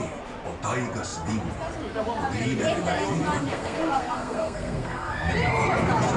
Taiga, Linnanmäki, Helsinki, Finland - Queue for Taiga -roller coaster
Sounds from the queue of launched roller coaster 'Taiga' in Linnanmäki amusement park, Helsinki. Zoom H5, default X/Y module.